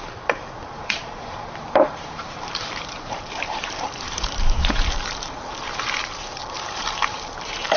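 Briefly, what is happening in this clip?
Cubed raw bison meat being worked by hand in a stainless steel tray: wet squelching and shifting of the chunks, with scattered sharp clicks and knocks.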